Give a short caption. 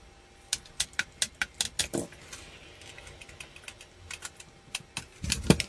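Small screwdriver undoing the screws on the back of a graphics card: runs of light, quick clicks from the tool and the tiny screws.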